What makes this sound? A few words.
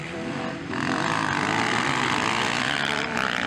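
dirt bike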